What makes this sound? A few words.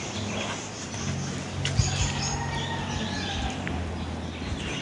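birds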